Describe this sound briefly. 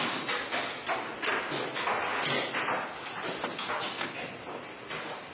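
Chess pieces being set down on a board, irregular sharp knocks, several close together, over a low room murmur.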